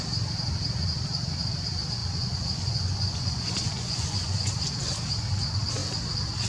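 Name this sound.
insects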